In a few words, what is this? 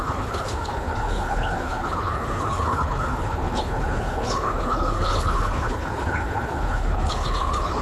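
siren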